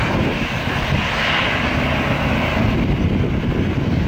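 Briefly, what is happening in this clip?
Two jet engines of a Boeing 767-400ER at takeoff thrust, a continuous roar as the airliner rolls down the runway and lifts off, heard from behind the aircraft.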